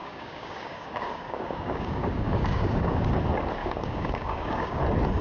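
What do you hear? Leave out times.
Ice hockey skate blades scraping and gliding on rink ice, with wind rumbling on the worn action camera as the skater moves fast.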